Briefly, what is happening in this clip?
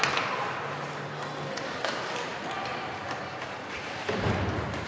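Ice hockey play in an arena.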